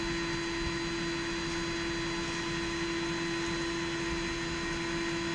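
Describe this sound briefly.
Forge air blower running steadily with a constant electric hum.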